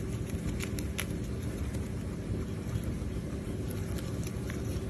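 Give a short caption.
Steady low rumble throughout, with faint, crisp clicks scattered over it from guinea pigs chewing lettuce and radicchio leaves.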